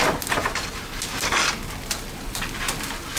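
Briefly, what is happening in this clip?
A vinyl decal being peeled off its paper backing: faint stretches of ripping hiss as the adhesive lets go, with scattered crinkles and taps of the backing sheet.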